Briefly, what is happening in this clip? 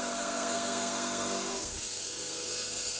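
Power saw cutting a slice from an agate nodule: a steady motor hum with the blade grinding through the stone.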